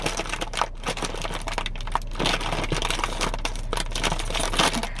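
A bag of chicharrones being opened and handled, its plastic wrapper crinkling and crackling in many quick, irregular rustles.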